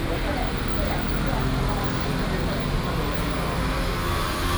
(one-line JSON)
{"title": "Zhonghua Rd., Taoyuan Dist., Taoyuan City - Walking in the rain on the road", "date": "2016-10-12 12:42:00", "description": "Walking in the rain on the road, Traffic sound", "latitude": "24.99", "longitude": "121.31", "altitude": "111", "timezone": "Asia/Taipei"}